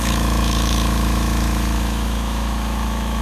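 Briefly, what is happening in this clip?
Masterforce Ultra-Quiet 1.8-gallon portable electric air compressor running, its pump motor giving a steady, even hum as it pumps air into the tank.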